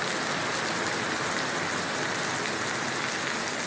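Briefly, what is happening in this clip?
Heavy rain pouring steadily, a dense, even hiss.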